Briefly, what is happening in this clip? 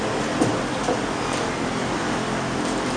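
Steady noisy hiss of a crowded hall.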